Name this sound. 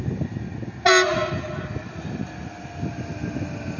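train horn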